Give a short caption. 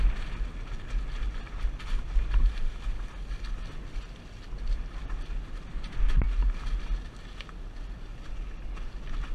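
Mountain bike riding fast down a rough, leaf-covered forest trail, heard from the onboard camera: wind rumbling on the microphone over a steady rattle of tyres and bike on the ground.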